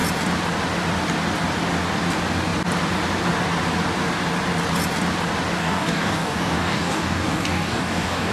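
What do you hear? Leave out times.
Steady mechanical hum and hiss of room ventilation, with a few faint clicks of a fork against a plate.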